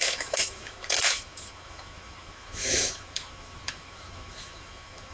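Plastic shopping bag and paper being handled: a quick run of sharp crinkles and clicks, then one short rustle about two and a half seconds in, and a few faint ticks after.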